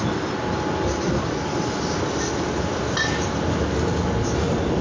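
Steady running rumble of an electric commuter train heard from inside the carriage, wheels rolling on the rails at speed, with one short metallic clink about two and a half seconds in.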